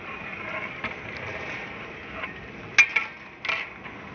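A long metal stirring paddle clinks twice against the rim of a large aluminium cooking pot, about two and a half and three and a half seconds in, over a steady background hiss.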